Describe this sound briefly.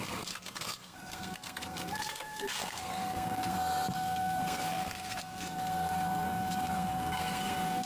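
2004 Ford Taurus's 3.0 L V6 cold-started in freezing weather. After some clicks and a steady high tone.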